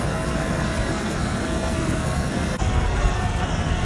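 Steady airport apron noise: a wide rushing sound with a heavy, fluctuating low rumble from wind on the microphone. A faint steady whine runs through the first part and stops before the end.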